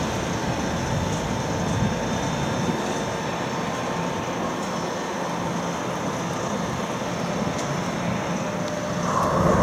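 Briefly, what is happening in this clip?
Airbus A340-300's four CFM56 jet engines running at high thrust during the takeoff roll.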